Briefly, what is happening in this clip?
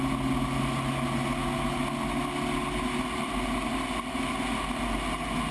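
Spec Racer Ford race car engine running under way.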